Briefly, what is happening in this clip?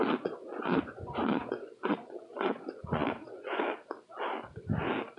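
Someone chewing hard, crunchy oven-baked Argo laundry starch chunks.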